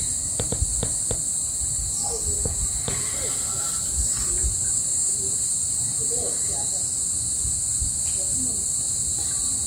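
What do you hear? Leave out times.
Steady high-pitched chorus of chirring insects.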